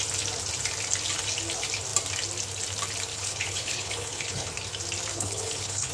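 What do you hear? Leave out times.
Chicken pakoras deep-frying in hot oil in an aluminium kadhai: a steady sizzle full of fine crackling pops.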